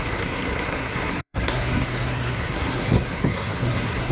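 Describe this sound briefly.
A truck idling with a steady low hum.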